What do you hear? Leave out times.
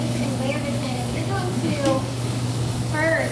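Spinach wilting in a pan on a gas burner, a faint steady sizzle.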